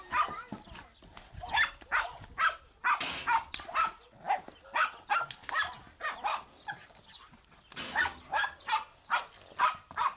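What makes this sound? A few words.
dog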